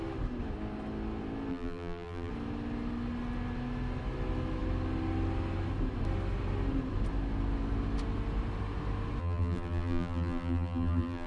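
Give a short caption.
Honda S2000's four-cylinder engine at full throttle, heard from inside the cabin, rising in pitch and dropping back through several upshifts.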